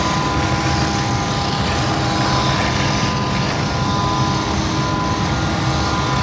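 Steady machinery hum holding a few constant tones at an even level.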